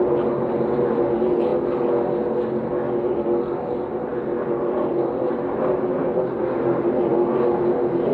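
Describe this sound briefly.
NASCAR Craftsman Truck Series race trucks' V8 engines running at speed. The engine note holds steady with small rises and dips.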